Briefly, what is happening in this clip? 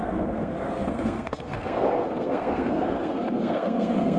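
Skateboard wheels rolling steadily over rough asphalt, a continuous rolling rumble.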